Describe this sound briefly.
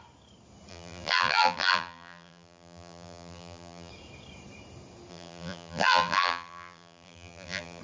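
A dog barking: two quick double barks.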